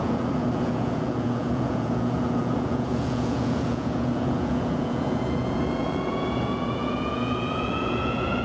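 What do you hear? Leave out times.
Santiago Metro CAF AS-14 electric train running with a steady rumble.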